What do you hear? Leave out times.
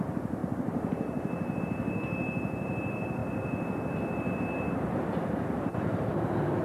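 Heavy diesel engine of a derrick crane running steadily with a fast low throb.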